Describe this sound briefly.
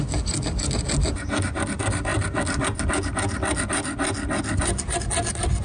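A razor-blade paint scraper scraping flaking old finish off a wooden dresser top.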